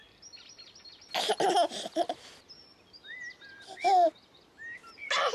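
A baby giggling in three short bursts, with birdsong chirping between the giggles.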